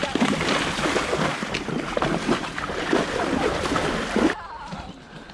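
Two ponies wading through shallow lake water, their legs churning and splashing the water in a steady wash with many irregular splashes. The sound drops to a much quieter level about four and a half seconds in.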